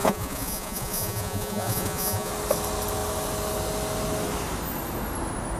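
Outdoor street background noise with a faint steady hum lasting a few seconds and a sharp click near the start.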